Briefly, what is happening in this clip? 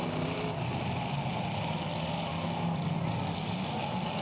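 Engines of several demolition derby cars running and revving together, their pitch rising and falling unevenly as the cars maneuver.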